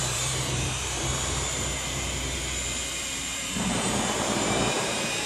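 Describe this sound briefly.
Promark quadcopter drone's motors and propellers whirring as it lifts off the water and flies, with a high whine that shifts in pitch.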